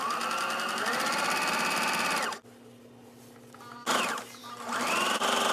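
Electric sewing machine running a straight stitch. Its motor speeds up with a rising pitch, runs steadily and stops about two seconds in, then starts again about four seconds in, speeds up and runs steadily.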